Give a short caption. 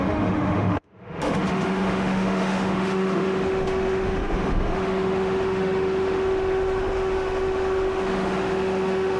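Diesel engine of a Case IH 540 tractor running steadily.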